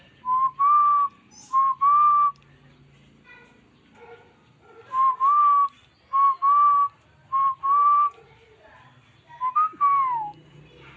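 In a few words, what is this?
dove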